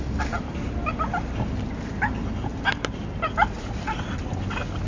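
French Bulldog whining and whimpering in a series of short, high-pitched whines, a few louder ones near the middle.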